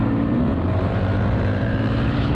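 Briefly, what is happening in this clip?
Quad bike engines under way, the revs climbing and falling back again and again as the ATVs accelerate along the road.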